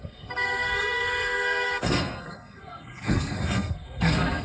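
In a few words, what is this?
car crash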